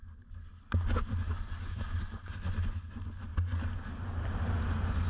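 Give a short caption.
Wind buffeting an action camera's microphone.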